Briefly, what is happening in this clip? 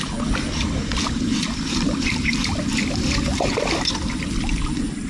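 Water lapping and trickling against a kayak hull.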